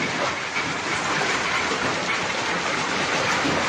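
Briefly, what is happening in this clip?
Heavy hail falling hard on a garden lawn and trees, a loud continuous clatter of countless hailstones.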